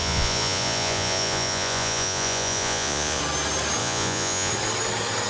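Pilatus PC-7's PT6A turboprop heard from inside the cockpit as the trainer rolls on the ground: a steady engine and propeller noise with a thin, high turbine whine that rises slowly in pitch.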